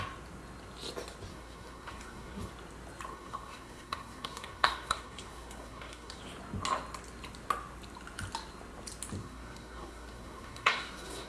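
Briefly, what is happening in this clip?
Spoons clinking and scraping against small glass baby-food jars: irregular sharp clicks and taps, with a few louder clinks scattered through.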